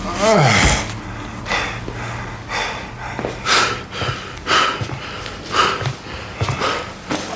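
Heavy, ragged breathing of a man winded after a hand-to-hand fight, a sharp breath about once a second. About half a second in there is a louder groan that falls in pitch.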